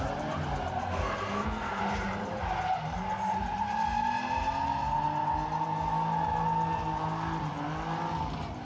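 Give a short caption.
Two drift cars sliding in tandem: engines revving up and down over and over.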